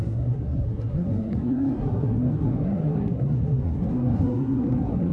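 Vehicle engine and road noise heard from inside the cab while driving on a gravel dirt track. The engine note rises and falls a few times over a steady low rumble.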